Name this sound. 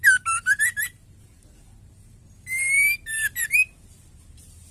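white-rumped shama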